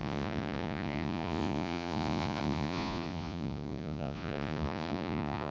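Ocean surf washing onto the beach, with wind on the microphone; faint voices talk briefly near the end.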